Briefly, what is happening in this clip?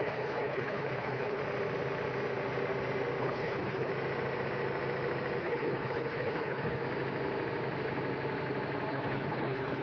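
Renault Clio RS engine running with the car on a chassis dynamometer, a loud steady drone whose pitch slowly falls as the engine and rollers wind down.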